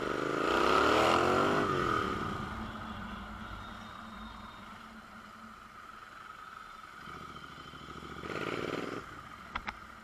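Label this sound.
motorcycle engine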